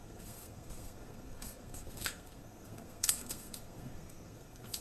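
Paper sticker handling: a washi sticker strip rustling and crackling as it is peeled and pressed down by hand onto a planner page, with a few sharp clicks scattered through.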